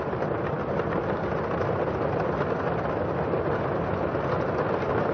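Heavy rain heard from indoors as a steady, even rush of noise.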